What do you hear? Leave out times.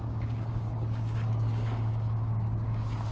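A steady, unchanging low engine hum with a wash of wind and water noise over it.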